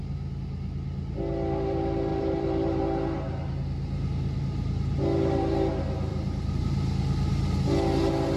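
Norfolk Southern diesel freight locomotive's multi-chime air horn sounding for the grade crossing: a long blast, a short blast, then the final long blast beginning near the end, following the standard long-long-short-long crossing signal. Under the horn runs a steady low rumble of the approaching train that grows slowly louder.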